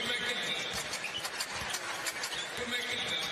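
Arena crowd noise during live basketball play, with a basketball dribbling and brief sneaker squeaks on the hardwood court.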